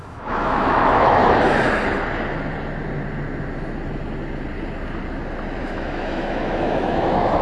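Road traffic: tyre and engine noise of passing cars, swelling about half a second in, settling to a steady hiss, then building again near the end as another car approaches.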